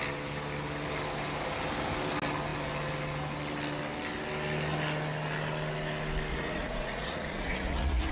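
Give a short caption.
Steady engine hum.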